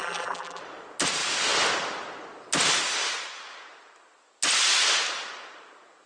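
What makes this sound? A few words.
rifle gunshot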